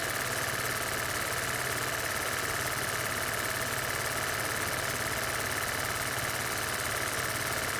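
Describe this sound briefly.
Vintage film projector running: a steady, fast mechanical clatter with hiss, unchanging throughout.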